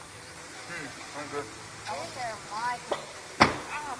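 Distant, unintelligible voices of people talking, with one sharp knock a little before the end.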